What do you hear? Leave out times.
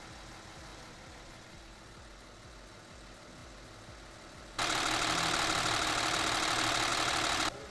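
Car air-conditioning service machine running with a steady mechanical hum while it works on the car's AC system.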